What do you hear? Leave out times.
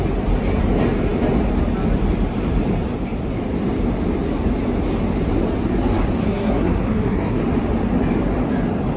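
Moscow Metro 81-740/741 'Rusich' articulated train heard from inside the car as it pulls away.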